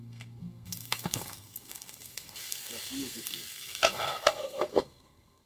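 Food sizzling and frying in a forged-iron Turk frying pan on a small stove, with sharp clicks and clinks as the food is added and moved about. The sizzle grows busier about halfway through, with a few louder clinks near the end, then fades out.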